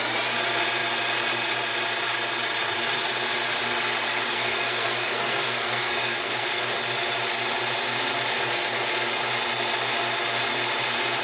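Small CNC lathe turning an aluminium bar: the spindle motor's whine rises briefly at the start, then runs steadily with a hum as the tool cuts. A faint high tone joins about four and a half seconds in.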